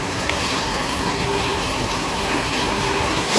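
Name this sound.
rain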